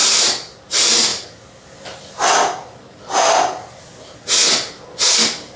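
A man's forceful breaths, six of them at about one a second and loosely paired, in a breathing exercise of two breaths in followed by two breaths blown out.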